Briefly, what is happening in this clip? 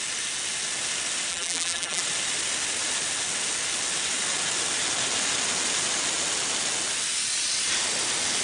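The whistle of the Romney, Hythe and Dymchurch Railway's 15-inch-gauge 4-6-2 steam locomotive Southern Maid gives a few short toots.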